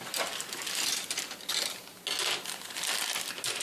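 Clear plastic bag crinkling and rustling in the hands as a plastic model-kit sprue is taken out of it, an irregular crackle of small clicks.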